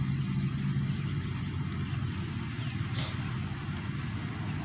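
Low, steady rumble of a vehicle engine running, with a held low tone that fades slightly.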